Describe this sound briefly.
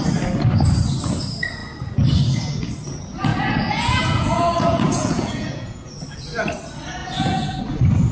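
Futsal ball being kicked and bouncing on a tiled sport-court floor, repeated dull thuds and knocks with reverberation from a large hall. One louder thud comes late on.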